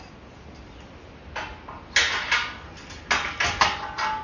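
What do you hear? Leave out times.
Metal parts being fitted by hand on a motorcycle dolly's steel wheel-chock frame: a metal bar and bolts slid into its holes, making light clinks and scrapes with a couple of short metallic rings.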